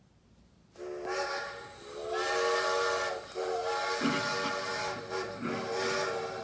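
Steam locomotive whistle sounding a chord of several tones over a hiss of steam: two short blasts, then a long one that cuts off sharply.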